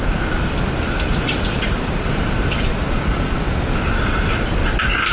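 Water dripping and small wet clicks as gloved hands work a fish in a stainless steel kitchen sink, with a short, louder burst of knocking about five seconds in.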